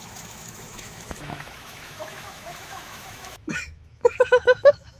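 Steady rushing noise of an outdoor stream. Near the end a high voice gives one short sound, then a quick run of five or six short, high-pitched syllables.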